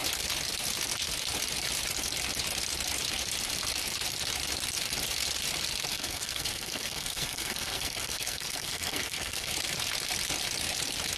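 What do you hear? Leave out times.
Steady rain falling: a continuous hiss dotted with many small ticks of drops striking close by.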